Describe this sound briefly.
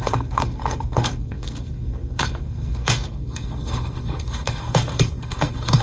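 Irregular light clicks and ticks of a small screwdriver working the captive screws of a laptop's bottom cover, the metal tip catching and turning in the screw heads, over a faint low hum.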